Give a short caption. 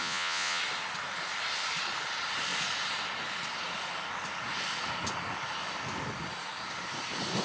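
GWR prairie tank steam locomotive working a train of coaches past.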